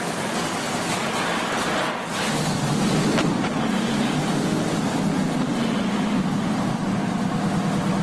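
Junkers Jumo 205 opposed-piston two-stroke diesel aircraft engine running with its wooden propeller spinning. It gets louder about two and a half seconds in, then holds steady.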